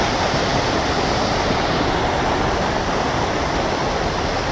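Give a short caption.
Loud, steady rush of floodwater pouring over overflowing dam spillways and down a rocky channel.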